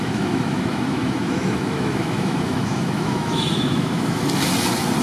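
Steady low background rumble, with a brief faint high chirp about three and a half seconds in.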